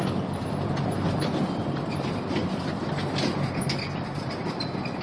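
Open-sided carriages of a trackless tourist road train rolling past on paving: a steady rumble with scattered light rattles and clicks, its engine hum fading soon after the start.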